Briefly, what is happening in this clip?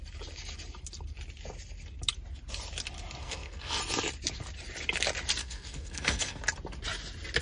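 Close-up eating sounds: biting and chewing a soft, gravy-soaked shaved-beef sandwich with cheese curds and curly fries.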